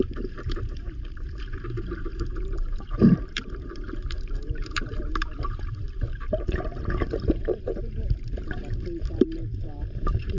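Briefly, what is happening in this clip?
Muffled sound of water heard through a submerged camera in shallow water: a steady low rumble of moving water with frequent small clicks and knocks, and a few louder knocks.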